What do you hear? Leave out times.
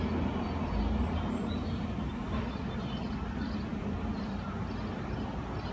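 Steady low background rumble.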